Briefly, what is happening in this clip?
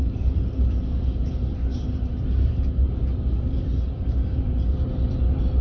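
Railway station platform ambience: a steady low rumble with a faint steady hum underneath.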